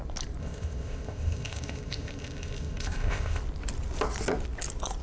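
Eating whole-grain avocado toast: faint chewing sounds, then two crisp bite or crunch sounds about four seconds in as she bites the toasted bread. A low steady hum runs underneath.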